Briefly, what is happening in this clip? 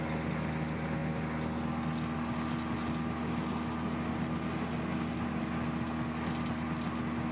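Straight-piped 1987 Mazda RX-7's naturally aspirated 13B rotary engine with headers, heard from inside the cabin as it cruises at steady revs, around 2,500 rpm, over tyre and road noise.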